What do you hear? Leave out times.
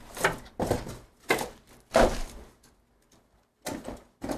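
Plastic shrink-wrap being torn and peeled off sealed trading-card hobby boxes, in short crinkling rustles with pauses, while the cardboard boxes are handled.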